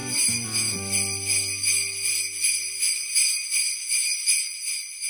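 Sleigh bells shaken in a steady rhythm, over a few low sustained notes that fade out about two and a half seconds in; the bells grow fainter near the end.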